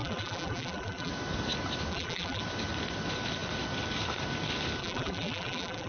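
Hands squeezing and working loose powdered gym chalk: a faint steady crumbling rustle with scattered small clicks, one sharper click about two seconds in.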